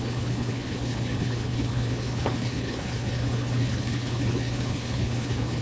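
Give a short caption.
Batter-coated quail eggs frying in oil in a nonstick pan, a steady sizzle over a low hum.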